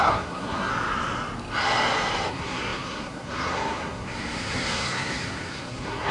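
A man breathing heavily in and out, about once a second, through a full-head silicone mask.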